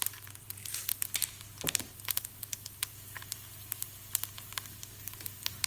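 Hot coconut oil sizzling in a frying pan, with tempering seeds (mustard, cumin and fenugreek) spluttering in irregular sharp pops.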